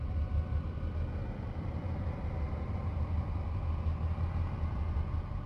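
Steady low rumble with a few faint held tones above it: a space recording presented as the sound of Miranda, Uranus's moon, made from radio emissions converted into audible sound.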